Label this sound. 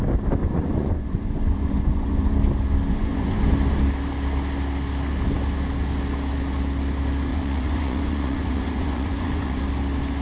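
boat motor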